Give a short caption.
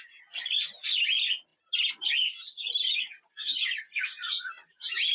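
A group of budgerigars chirping and chattering close by, a rapid stream of short calls with brief pauses.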